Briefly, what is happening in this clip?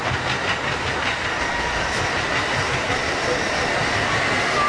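Metra Electric bilevel electric multiple-unit train passing, its wheels clicking over the rail joints and getting louder as it draws near.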